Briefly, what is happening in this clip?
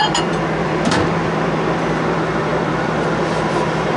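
Steady hum of RV appliances running, with a few short beeps and clicks from the microwave keypad.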